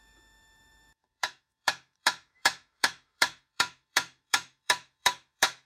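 Peening hammer striking the fresh TIG welds on a thin 22-gauge steel Porsche 356 backing plate held on a dolly: sharp metal-on-metal strikes with a short ring, evenly spaced at about two and a half a second, starting about a second in. The hammering cold-forges the weld area, stretching out metal shrunk by the welding heat and relieving its stress.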